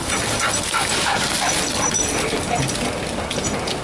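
Small dogs at play giving a run of short, high yips and whines, most of them in the first two seconds.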